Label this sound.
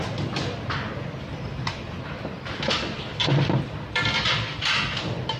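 wire bender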